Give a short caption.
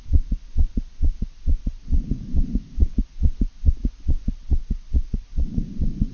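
A human heartbeat heard close up, beating fast: quick, even low thumps as the heart valves snap open and shut.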